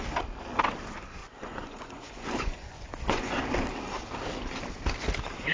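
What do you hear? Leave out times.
Mountain bike rolling down a dirt trail: tyre noise over the ground with frequent rattles, clicks and knocks from the bike over bumps.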